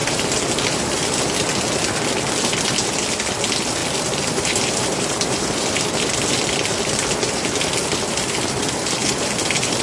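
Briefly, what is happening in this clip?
Steady rain: a dense, even patter of drops over a constant rushing hiss, unchanging throughout.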